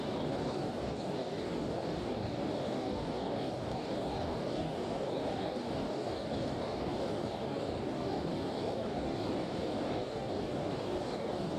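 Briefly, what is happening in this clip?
Steady, loud rush of a shallow, rocky river running over rapids close by.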